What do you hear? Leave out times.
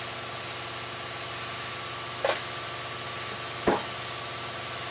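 Parts being handled at a Jaguar rear hub carrier make scattered knocks and clicks.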